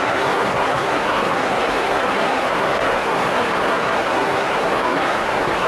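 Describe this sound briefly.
A fast-flowing stream rushing over rocks, a steady, even rush of water.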